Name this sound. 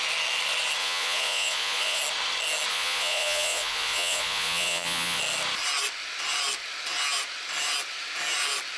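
angle grinder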